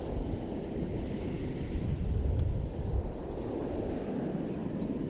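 Strong wind rumbling on the microphone over surf washing up the beach, steady throughout, with one faint click near the middle.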